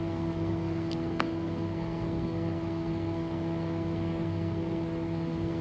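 Steady low hum with a faint hiss: room tone, with two faint clicks about a second in.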